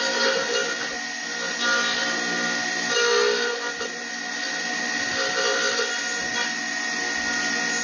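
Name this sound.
router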